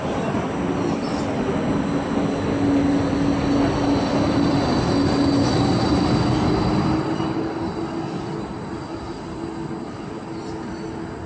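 Bombardier Flexity 2 light-rail tram pulling away from a platform stop: a steady electric hum over the rumble of its wheels, building to a peak about five and a half seconds in and then easing off as it moves away.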